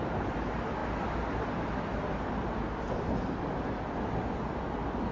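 Steady rumbling outdoor noise of a busy harbour front, with no distinct events standing out.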